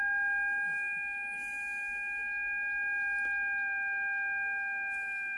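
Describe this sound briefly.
Kenwood TS-530S transceiver's speaker putting out a steady, pure whistle-like tone: the signal generator's test signal received on the 40 m band around 7 MHz. The tone holds at one pitch, a sign the receiver picks up and tunes the test signal.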